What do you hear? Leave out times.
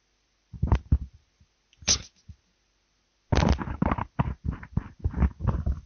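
Microphone handling noise while a handheld microphone is passed over and swapped because it was not carrying the voice well: irregular bumps, knocks and clicks that come in clusters, with silent gaps between.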